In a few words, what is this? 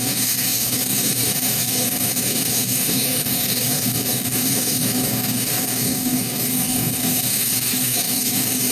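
sizzling steak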